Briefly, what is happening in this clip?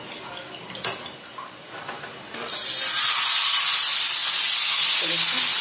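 Thin rava dosa batter sizzling on a hot tawa over a high gas flame.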